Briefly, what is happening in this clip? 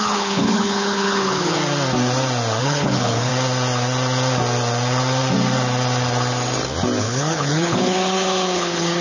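Stihl petrol chainsaw revving up to full throttle and cutting into a tree trunk, its engine note sagging and recovering as the chain bites into the wood.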